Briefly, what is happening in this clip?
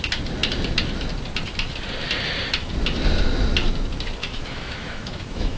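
Typing on a computer keyboard: an irregular run of quick keystroke clicks.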